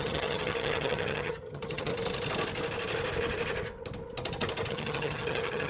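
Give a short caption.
Wood lathe spinning a rough wooden blank while a hand-held gouge cuts into it.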